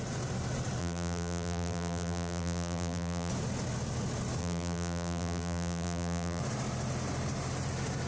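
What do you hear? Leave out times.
John Deere 5310 tractor's diesel engine running steadily while it powers the mounted harvester working through the corn.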